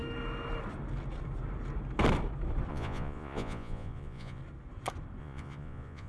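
Car driving, recorded by a dashcam inside the cabin: steady engine and road rumble, a steady tone for about a second at the start, and one sharp thump about two seconds in, followed by scattered clicks and knocks as the noise slowly fades.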